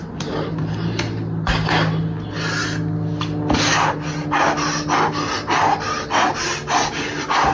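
A man panting hard during burpees, fast heavy breaths about two a second. A slap or thud about one and a half seconds in as he drops his hands to the wet concrete. A steady low hum runs underneath.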